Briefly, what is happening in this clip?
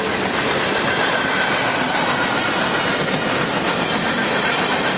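A Union Pacific manifest freight train passing.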